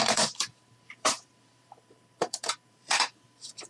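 Clear plastic card case being opened and handled: a few sharp plastic clicks and rattles, the loudest just after the start.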